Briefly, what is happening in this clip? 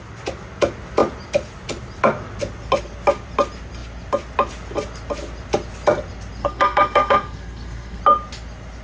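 A run of light clinks and knocks of kitchen things handled on a counter, a few with a short metallic ring.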